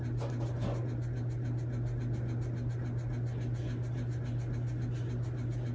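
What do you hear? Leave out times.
Makeup brush scratching faintly as it is worked over a pressed powder highlighter, over a steady low hum.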